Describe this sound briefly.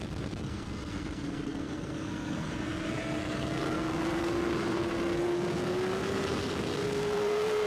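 BMW S1000RR sportbike's inline-four engine heard onboard at speed, under heavy wind noise. It pulls steadily.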